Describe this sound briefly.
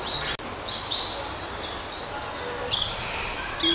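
Birds chirping and singing.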